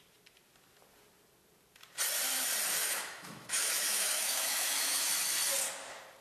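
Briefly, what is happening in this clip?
Handheld power drill driving 2-inch bugle-head screws into a wooden panel box.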